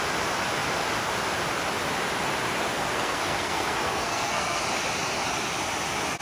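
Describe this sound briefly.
Snowmelt-fed mountain creek rushing: a steady, full roar of running water.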